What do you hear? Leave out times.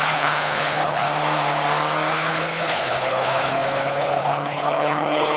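Subaru Impreza WRX STI rally car's turbocharged flat-four engine pulling hard as it drives away.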